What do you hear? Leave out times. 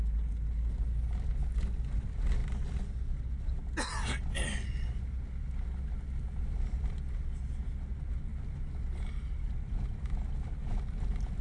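Vehicle driving on a dirt road, heard from inside the cab: steady low engine and road rumble.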